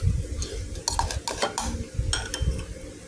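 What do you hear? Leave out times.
Metal spoon clinking and scraping against a bowl while scooping rice, a run of irregular sharp clicks with low handling bumps in between.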